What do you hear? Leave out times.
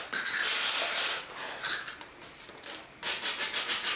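Cardboard box being handled and opened: cardboard rubbing and scraping against cardboard.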